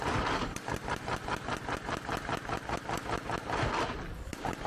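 An engine running with a steady, even knocking beat of about six beats a second.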